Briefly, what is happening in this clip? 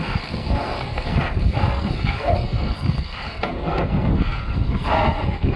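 Mountain bike descending a dirt forest singletrack at speed: tyres rolling and scrabbling over dirt and dry leaves, the bike rattling and knocking over bumps, under a steady low rumble of wind on the microphone.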